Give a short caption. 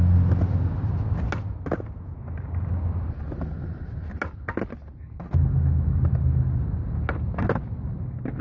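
Skateboard wheels rolling on a concrete bank with a low rumble, broken several times by sharp clacks of the board's tail and deck striking the concrete as kickflips are tried.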